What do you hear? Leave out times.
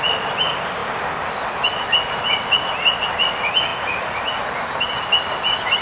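Insect-like chirping, such as crickets make: a steady, rapidly pulsing high trill.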